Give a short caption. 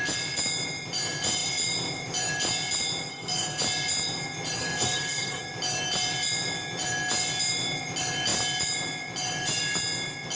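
Temple aarti bells and gongs clanging in a fast, steady repeating rhythm, with several bell tones ringing on continuously underneath.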